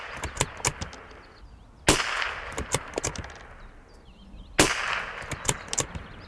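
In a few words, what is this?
rifle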